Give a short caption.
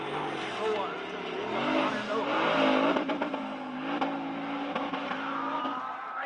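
Formula Offroad buggy's engine revving hard under full throttle on a steep sand hill climb, its note rising and falling with the throttle and wheelspin.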